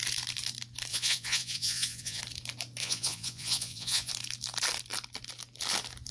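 Foil wrapper of a Panini Select trading card pack being torn open and crinkled by hand. It makes a dense run of sharp crackles that stops shortly before the end.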